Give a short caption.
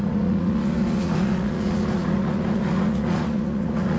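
A crane's engine running at a low, steady idle.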